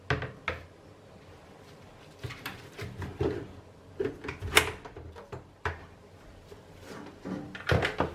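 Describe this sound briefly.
Plastic knocking and clattering as a washing machine's pulsator is slid down into the tub.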